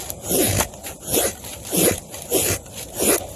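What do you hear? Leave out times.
Quickhatch Quicklore knife blade shaving a dry stick into a feather stick.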